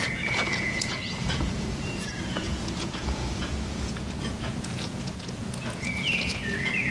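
Kitchen handling sounds while preparing food: scattered clicks and taps of utensils with a few short squeaks, about half a second in and again near the end, over a steady low hum.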